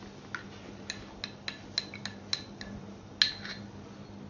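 Steel wire whisk clinking lightly against an aluminium pan of hot milk: about ten small metallic ticks over three seconds, the loudest near the end.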